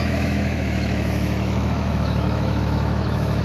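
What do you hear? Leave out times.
Solis 5015 4WD tractor's diesel engine running steadily under load while hauling a loaded trailer through deep mud.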